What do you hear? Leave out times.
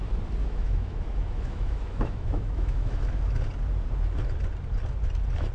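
Steady low rumble of wind buffeting the microphone while cycling, with voices murmuring faintly underneath.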